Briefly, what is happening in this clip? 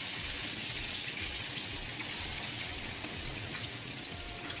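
Marinated, flour-coated chicken pieces deep-frying in hot oil in a kadai.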